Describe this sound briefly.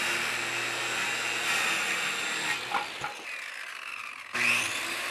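Circular saw cutting through plywood, a steady motor whine over the noise of the blade in the wood.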